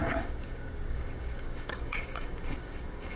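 Plastic handling sounds from a folding avocado flip-smasher tool being worked by hand: a brief scrape near the start, then a sharp click about two seconds in with a few fainter clicks around it.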